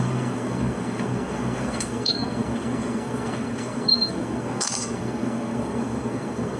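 Northern cardinal giving two sharp, high chip notes about two seconds apart, followed about a second later by a sharp double click, over a steady low hum.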